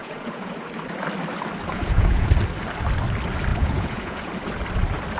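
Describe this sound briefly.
Small moorland brook burbling steadily over rocks.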